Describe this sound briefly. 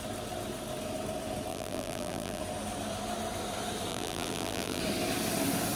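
A farm vehicle's engine running steadily with a constant tone in its sound.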